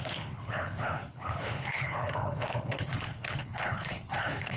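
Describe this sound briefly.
Plastic 3x3 Rubik's cube being turned by hand: quick, irregular clicking and rasping as its layers are twisted and snap into place.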